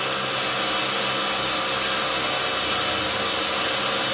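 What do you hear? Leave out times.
Flame-heated cotton candy machine running steadily: the spinning head's motor hums with a steady tone under a constant hiss, as floss spins out of the head.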